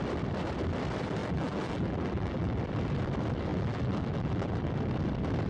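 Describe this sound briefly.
Steady wind roar buffeting the microphone of a motorcycle cruising at motorway speed, with road noise underneath.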